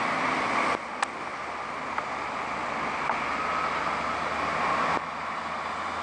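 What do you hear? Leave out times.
Passenger train hauled by an SU42 diesel locomotive running away along curved track: a steady rumble of engine and wheels on the rails, with a few sharp clicks.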